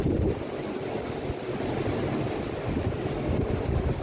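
Tropical-storm wind buffeting the microphone in gusts, strongest just after the start, over the steady rush of heavy surf breaking against a sea wall.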